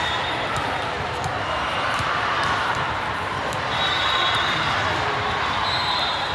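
Busy sports-hall din from many volleyball courts: crowd chatter, balls being hit and bouncing on the hardwood, and distant referee whistles, with a longer high whistle in the second half.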